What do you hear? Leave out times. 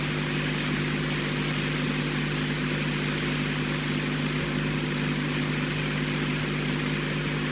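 Steady, unchanging hum made of several fixed low tones over a constant hiss.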